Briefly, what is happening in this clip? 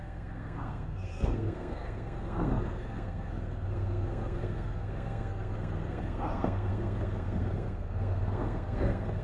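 KTM 790 Adventure's parallel-twin engine running steadily at low revs through slow off-road riding, with several short sounds falling in pitch over it.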